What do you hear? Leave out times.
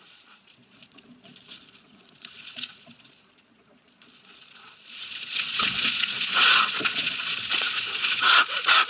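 A black rhino bull coming round from immobilisation drugs breathes hard.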